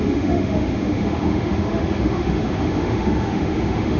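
KRL Commuter Line electric train running along the platform, a steady low rumble with a faint motor whine that rises slowly in pitch.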